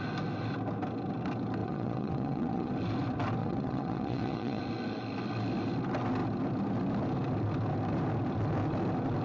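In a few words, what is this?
traffic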